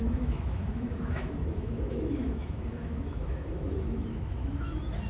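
Homing pigeons cooing in a loft, a continuous low, wavering murmur, with a faint thin high chirp in the middle of it and a single light click about one and a half seconds in.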